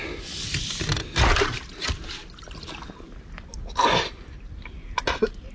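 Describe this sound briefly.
A shovel prying at a rusted car door under water: sharp metal knocks and crunching scrapes with some sloshing.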